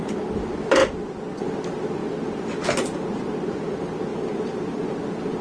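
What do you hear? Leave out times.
A screwdriver working the rear screws of a Sony Mega Watchman's plastic case: a few scattered clicks and knocks.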